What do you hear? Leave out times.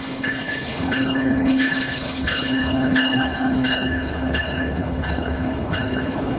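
Freight train led by GE diesel locomotives approaching and passing close by: engines running with a steady low drone over the rumble of wheels on rail.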